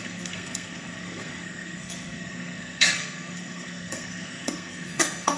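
Metal spoon and fork clinking against ceramic plates and bowls while eating: a handful of sharp clinks, the loudest about two and a half seconds in and two close together near the end, over a steady low hum.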